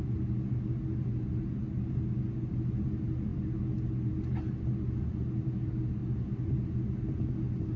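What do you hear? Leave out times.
Cabin noise inside a jet airliner taxiing: the engines at idle give a steady low drone with several humming tones, over a rumble from the ride on the taxiway.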